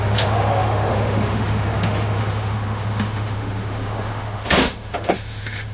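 Horse trailer's living-quarters entry door swung shut with a single loud knock about four and a half seconds in, after a few light clicks. A steady low hum runs underneath and is quieter once the door has closed.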